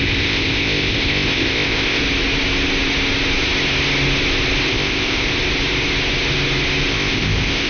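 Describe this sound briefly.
Skybolt biplane's piston engine and propeller running steadily, heard from the open cockpit under heavy wind rush.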